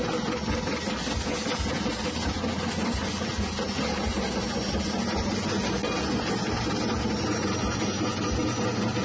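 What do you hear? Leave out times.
Electric potato chip slicing machine with a 180-watt motor running steadily while its spinning blade slices potatoes pressed against it by hand.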